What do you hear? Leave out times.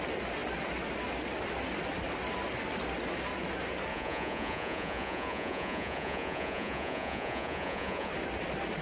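Fast, shallow river riffle rushing over stones, a steady, even water noise.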